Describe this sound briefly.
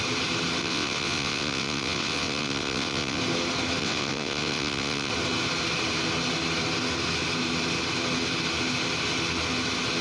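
ATR 42-500 turboprop engine (Pratt & Whitney PW127E) running steadily with its propeller turning while the aircraft stands still. It is a constant drone with several held tones under a broad rushing hiss.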